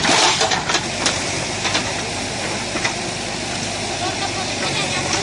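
An engine idling steadily, with a short loud clatter about half a second in.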